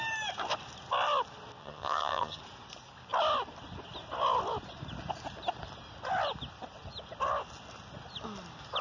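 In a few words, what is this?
chicken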